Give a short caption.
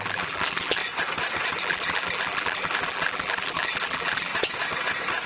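Small antique hit-and-miss stationary gas engine running steadily, belt-driving a geared water pump jack.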